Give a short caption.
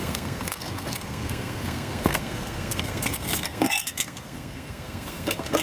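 Light metallic clinks and clatters over a steady hiss of heavy rain.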